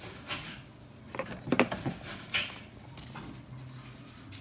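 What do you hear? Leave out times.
Several short scrapes and knocks of wooden feeding tongs against a plastic deli-cup enclosure and its substrate.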